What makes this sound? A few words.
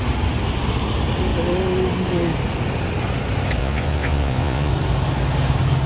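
truck engine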